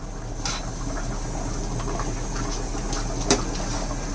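Mutton broth boiling in a large aluminium pot, a steady bubbling hiss, with a sharp click of the stirring spatula against the pot about three and a half seconds in.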